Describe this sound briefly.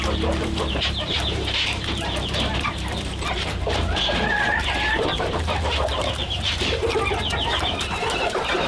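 Chickens clucking, mixed with many short clicks, over a low steady hum.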